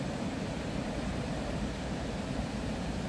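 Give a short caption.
Steady rushing of river water pouring over a wide stepped weir, an even noise with no break.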